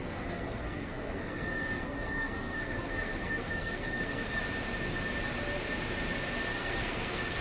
Xihu Station, Taipei - On the platform
On the platform waiting for the train, Binaural recordings, Sony PCM D50 + Soundman OKM II